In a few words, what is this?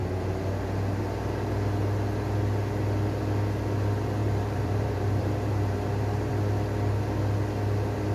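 exhaust fan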